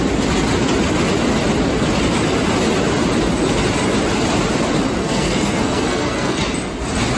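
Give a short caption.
Express subway train running through the station without stopping.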